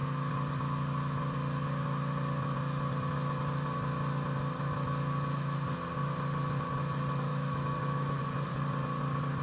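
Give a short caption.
Pressure washer running steadily on a driveway clean: a constant engine hum with a hiss of spray over it, unchanging throughout.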